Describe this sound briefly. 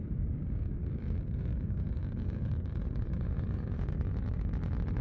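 Delta IV Heavy rocket launch.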